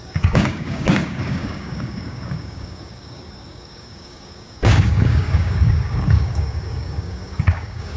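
Aerial firework shells bursting overhead. Two sharp bangs come about half a second apart, about half a second in. A louder burst about four and a half seconds in is followed by a couple of seconds of rumbling echo, and one more sharp bang comes near the end.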